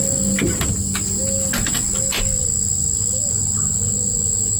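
Steady high-pitched drone of an evening insect chorus, with a few short sharp clicks, the loudest a little past two seconds in.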